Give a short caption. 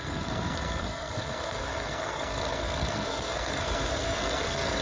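New Holland TS100 tractor's diesel engine running steadily as it pulls a twin-rotor hay rake through cut grass.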